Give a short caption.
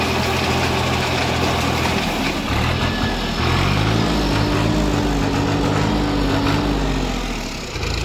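Tractor diesel engine running with a front-mounted reaper binder cutting wheat, a steady mechanical hum.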